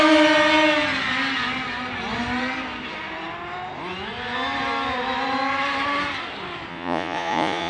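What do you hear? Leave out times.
Engines of small race cars revving up and down as they lap a circuit.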